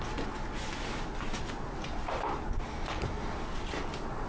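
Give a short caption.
A 700x35C Donnelly gravel tire being worked onto a bicycle wheel rim by hand: rubber rubbing and scraping against the rim, with scattered sharp clicks.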